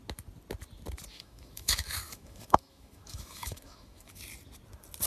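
Hands working with tape on the pressure washer: scattered clicks, crackles and scrapes, the loudest a single sharp click a little under three seconds in.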